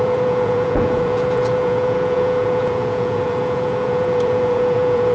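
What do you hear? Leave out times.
M1A1 Abrams tanks running.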